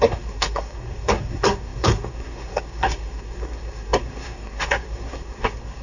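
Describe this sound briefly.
Hard Playmobil plastic parts clicking and knocking while a piece is worked onto the dungeon tower.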